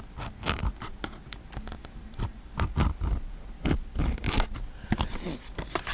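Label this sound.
plastic wrapping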